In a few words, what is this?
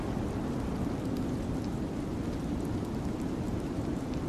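ambient noise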